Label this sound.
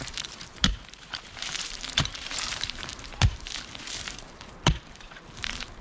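hand tool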